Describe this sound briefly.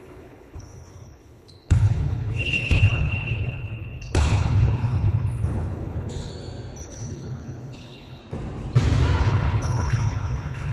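A volleyball being struck back and forth in a rally in a gym hall: about five sharp hits, each ringing on in the hall's echo. A few short high squeaks, likely sneakers on the court floor, come between them.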